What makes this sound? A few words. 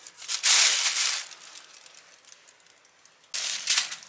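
plastic bag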